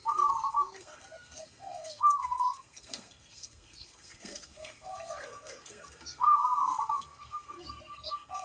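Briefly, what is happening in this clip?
Zebra dove (perkutut) cooing: fast runs of clipped coo notes strung together, broken by a few single coos.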